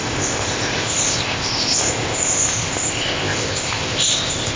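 Small birds chirping in short, scattered high notes, some falling in pitch, over a steady low hum. Near the end a fast, pulsing high insect buzz starts up.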